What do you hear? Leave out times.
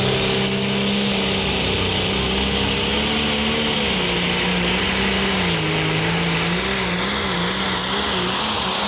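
Limited Pro Stock pulling tractor's turbocharged diesel engine running hard under load.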